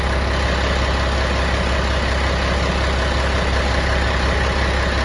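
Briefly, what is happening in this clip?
Heavy diesel engine idling steadily with a strong low hum, most likely the wheel loader that carries the tyre handler.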